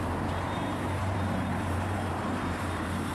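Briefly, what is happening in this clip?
Ferrari engine revved over and over in slow traffic, its note rising and falling, with car horns tooting. Later it gives way to steady traffic and road noise.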